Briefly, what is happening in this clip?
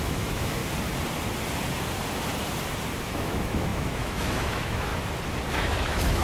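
Heavy rain falling in a dense, steady rush, with occasional deep rumbles of thunder.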